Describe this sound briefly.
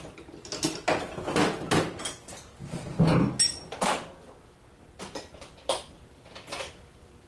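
Hand tools and metal parts clinking and rattling as they are handled in a small workshop.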